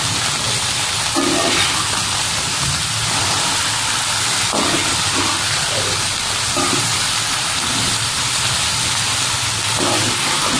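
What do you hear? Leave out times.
Sliced onions and cut okra sizzling in hot oil in a metal pot, with a steady hiss. A metal spatula stirring them scrapes and knocks against the pot now and then.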